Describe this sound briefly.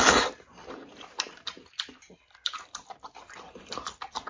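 Close-up eating of zhajiangmian noodles with chopsticks: about five loud slurps of noodles spread through, with chewing and crunching and small clicks of the chopsticks against the bowl in between.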